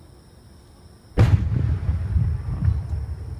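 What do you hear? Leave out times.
Aerial firework shells bursting overhead.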